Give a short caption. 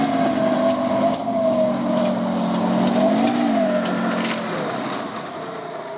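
A rally car driving hard on a loose gravel stage.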